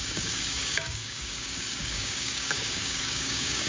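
Diced potatoes and melting butter sizzling steadily in a cast-iron skillet, with a few light scrapes and taps of a wooden spatula stirring them.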